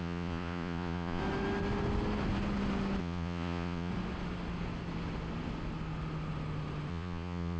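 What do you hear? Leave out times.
Honda CBR1000RR Fireblade SP2's inline-four engine accelerating out of a roundabout.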